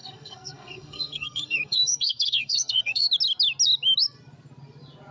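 Kecial kuning white-eye singing: about two seconds in, a loud, rapid run of sharp high twittering notes, each sweeping up or down, lasting about two seconds and stopping abruptly. Fainter chirps of other birds sound before and after it.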